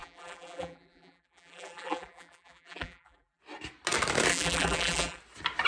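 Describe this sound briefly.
A tarot deck being shuffled by hand.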